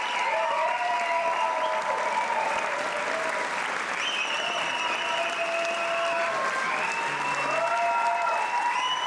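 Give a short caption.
Audience applauding steadily, with some held, wavering tones over the clapping.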